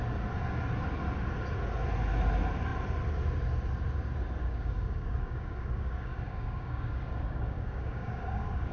Tallinn, Baltijaam trash bins - Tallinn, Baltijaam trash bins (recorded w/ kessu karu)
hidden sounds, omnidirectional microphones in two frequency-filtering trash bins at Tallinns main train station. the frequency is dictated by the amount of trash.